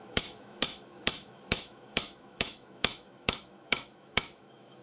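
Hammer blows on a steel drift, driving it to enlarge a hole in red-hot bar stock on the anvil: about eleven steady strikes, a little over two a second, stopping near the end.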